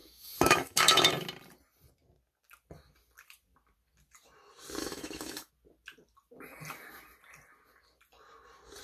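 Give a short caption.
Close mouth sounds of a person eating sushi: chewing and small wet clicks.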